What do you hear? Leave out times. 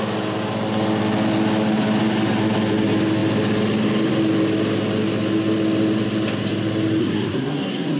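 Great Dane Super Surfer stand-on commercial mower's engine running steadily under load while mowing.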